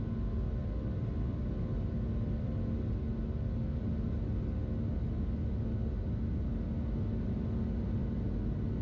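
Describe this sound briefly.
Jet airliner cabin noise in the climb: the engines and airflow make a loud, steady low rumble, with steady humming tones above it.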